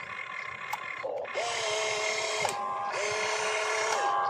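Electric motors of an RC excavator whining as the boom lifts and the cab swings. There are two runs of about a second each, each rising in pitch as it starts and falling as it stops, with shorter higher-pitched whirs between and after them.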